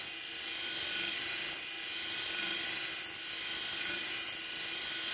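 Benchtop sharpening machine running at low speed, its diamond wheel grinding a tooth of a steel wood handsaw: a steady high hiss over the motor's hum.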